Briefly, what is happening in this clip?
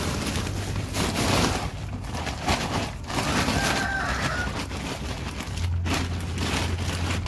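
Scraping and rustling of potting soil, rice husks and manure being turned and mixed by hand, with a few faint short calls in the background.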